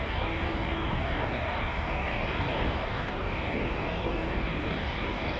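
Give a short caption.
Jet engines of a Boeing 777-200ER at taxi power as the airliner rolls along a taxiway: a steady, even rumble with a faint hum.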